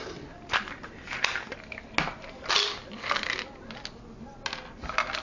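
A series of sharp clicks and short clatters from handling supplement containers: a plastic bottle cap coming off and capsules rattling in the white plastic pill bottle as one is tipped out.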